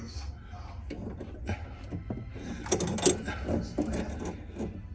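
Pliers gripping and turning a faucet supply-line nut under a kitchen sink: scattered small metal clicks and clatter, loudest in a short cluster about three seconds in.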